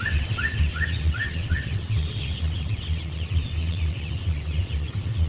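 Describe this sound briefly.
A large flock of ducklings peeping all together, a dense chatter of many overlapping high calls.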